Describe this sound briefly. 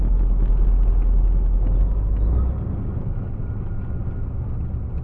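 Heavy truck's diesel engine running, heard from inside the cab with road noise, its note falling and rising several times as the revs change.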